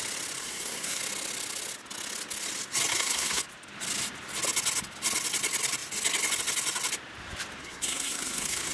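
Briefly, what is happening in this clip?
Sandpaper rubbed back and forth by hand over the hardened glue on a repaired racket frame: a run of rasping sanding strokes with many brief pauses.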